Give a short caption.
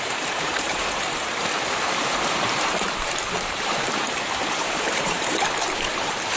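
Calm small waves lapping and washing in a continuous, gently rising and falling wash of water.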